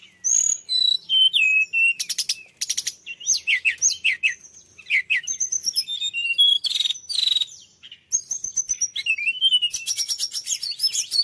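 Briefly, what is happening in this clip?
Hill blue flycatcher singing vigorously.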